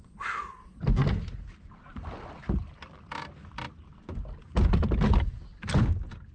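Thumps and knocks on a bass boat's front deck as a person moves about and handles gear, a series of short impacts with the loudest coming close together about four and a half to six seconds in.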